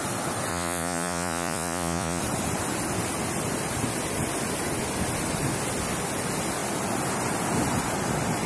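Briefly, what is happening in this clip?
Steady rushing of a waterfall and the whitewater stream below it, growing louder as the falls come nearer.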